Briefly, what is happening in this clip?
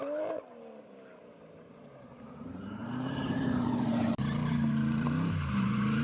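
A car doing donuts: the engine revs rise and fall over and over under a continuous tire squeal.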